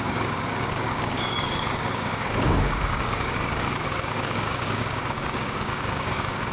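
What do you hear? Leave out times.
Small boat engine running steadily, pushing a loaded river boat along.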